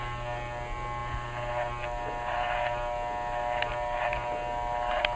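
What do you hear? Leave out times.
Electric dog-grooming clippers buzzing steadily as they shave a dog's coat, with faint scratchy sounds of the blade working through the fur.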